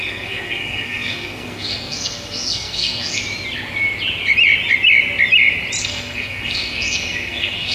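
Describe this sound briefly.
Birds singing.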